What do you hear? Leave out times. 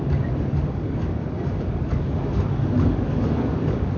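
Loaded autorack freight cars rolling past, a steady low rumble of steel wheels on the rails with scattered clicks and knocks.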